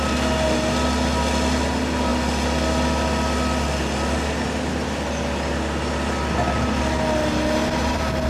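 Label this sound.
diesel engine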